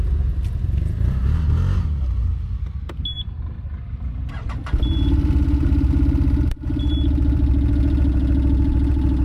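Quad bike (ATV) engines idling together, with three short high beeps; about four and a half seconds in, a nearby quad's engine comes in loud and runs steadily at idle.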